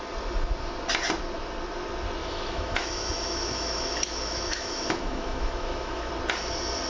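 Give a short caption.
A 100-joule iWeld jewelry laser welder firing single weld shots into 14K yellow gold, each a sharp click, about eight of them at uneven intervals over a steady machine hum.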